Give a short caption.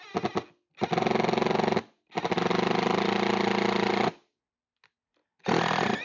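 DeWalt DCF787 20V cordless impact driver driving a screw into the plastic tractor seat shell.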